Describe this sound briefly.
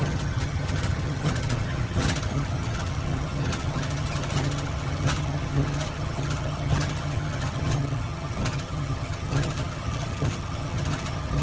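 Steady low rumble of a coach bus's engine and road noise heard from inside the cabin while driving, with scattered small rattles and knocks.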